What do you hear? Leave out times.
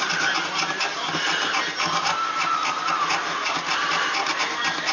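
Pointed metal tool scraping the solder mask (enamel) off the copper traces of a circuit board to bare them for repair: fast, faint, irregular scratching strokes.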